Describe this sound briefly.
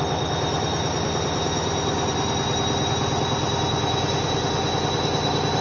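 Candy front-loading washing machine's drum motor whining over a low hum, the whine climbing slowly and steadily in pitch as the drum gathers speed.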